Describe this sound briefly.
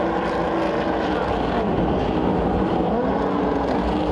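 A field of open-wheel single-seater race cars with their engines running together in a dense, loud mixed drone.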